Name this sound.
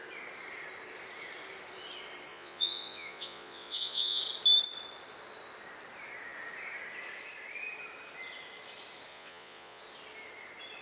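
bird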